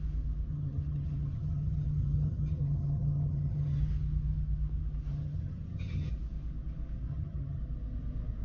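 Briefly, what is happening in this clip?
Steady low rumble and hum of a ferry's engines and machinery, heard inside a cabin, with a few faint rustles on top.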